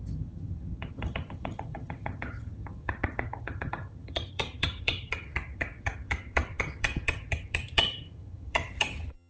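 A run of sharp, short clicks, about three to four a second, starting about half a second in and getting louder from about three and a half seconds in, with two last clicks near the end before the sound cuts off abruptly.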